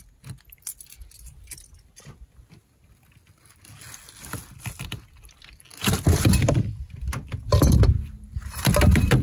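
A small barramundi flapping in a boat while the lure is worked free of its lip. Faint small clicks at first, then three loud bursts of flapping and knocking in the second half.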